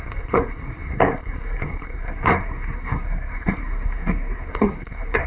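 Soft slime being poked and squeezed with fingertips, giving faint sticky clicks and pops about every half second, one louder pop about two seconds in.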